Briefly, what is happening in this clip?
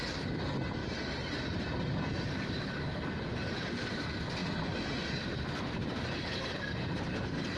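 Freight train of open-top hopper cars rolling past close by, a loud steady rumble of wheels on rail with a high-pitched squeal held over it.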